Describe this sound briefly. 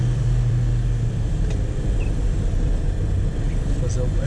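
Chevrolet Chevette 1.6 four-cylinder engine pulling under load, heard from inside the cabin, its note climbing slowly.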